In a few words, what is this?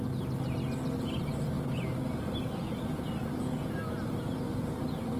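warning siren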